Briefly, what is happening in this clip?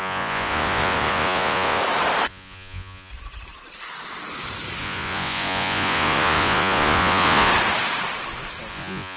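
Surf breaking on a beach, the wash of noise swelling and easing, with wind rumbling on the microphone.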